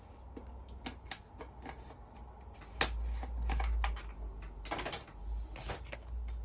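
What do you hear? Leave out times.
Scattered light clicks and taps of a makeup powder brush and a small powder jar being handled.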